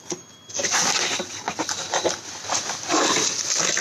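Cardboard packaging and plastic bubble wrap rustling and crinkling with many small crackles as a bubble-wrapped item is pulled out of its box.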